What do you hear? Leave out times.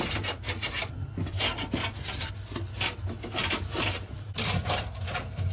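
Irregular scraping, rubbing and clicking from hands working on a refrigerator's evaporator coil, defrost heater and its wiring.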